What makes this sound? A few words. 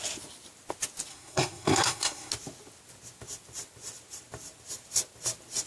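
pencil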